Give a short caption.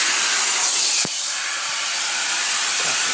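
Handheld garment steamer with a brush head hissing steadily as it is stroked over velvet to lift the flattened pile.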